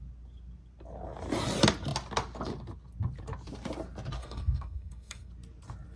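Rustling and light clicking of laminated plastic cards being handled and set down on a paper trimmer, heaviest about a second in, then scattered clicks.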